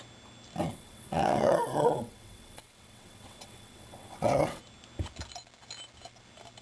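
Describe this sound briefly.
Shiba Inu "talking": short bouts of low growly grumbling.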